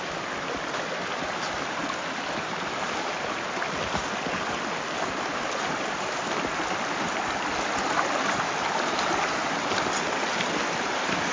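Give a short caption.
Creek water running after rain, a steady rushing that grows gradually louder, with a few faint sharp ticks.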